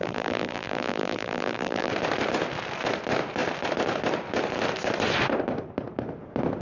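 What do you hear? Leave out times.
Aerial fireworks going off in quick succession: a dense, unbroken run of bangs and crackles as shells burst one after another.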